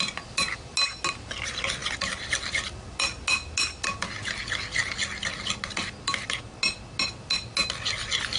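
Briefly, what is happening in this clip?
Metal spoon stirring thick tartar sauce in a ceramic bowl.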